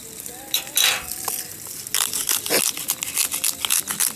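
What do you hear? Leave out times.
Hand-twisted salt and pepper grinders grinding over a steak.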